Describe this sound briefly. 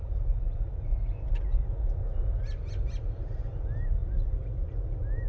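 Outdoor desert ambience.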